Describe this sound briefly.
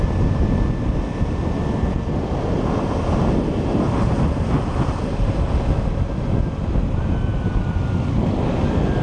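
Kawasaki Ninja 300's parallel-twin engine running under way, largely buried in steady wind and road noise.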